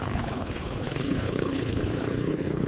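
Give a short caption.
Mini bike's small single-cylinder engine running hard under the rider, its pitch rising and falling again and again as the throttle opens and closes.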